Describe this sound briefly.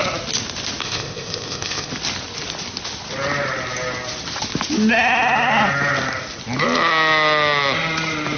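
Sheep bleating, about five separate calls.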